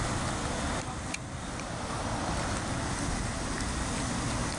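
Steady outdoor noise of wind and road traffic, with one sharp click a little over a second in.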